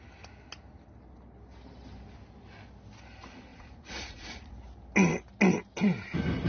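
Coughing: three sharp coughs about half a second apart in the second half, running into rougher hacking throat-clearing.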